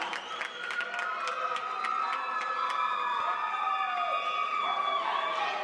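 Theatre audience cheering, screaming and whooping, with clapping that thins out after about three seconds while the shouting carries on.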